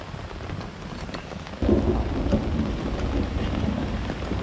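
Rain falling with scattered drops ticking on the microphone, and a low rumble of thunder that starts suddenly about two seconds in.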